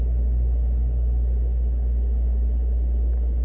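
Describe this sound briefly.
Steady low rumble, an unchanging background hum with no other sound over it.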